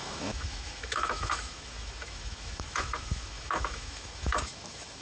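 Scattered sharp metallic clicks and knocks, about seven in a few seconds, from hands and tools working on parts in a car's engine bay during an alternator installation, over a faint low rumble.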